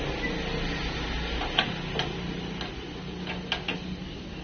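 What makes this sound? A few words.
car door lock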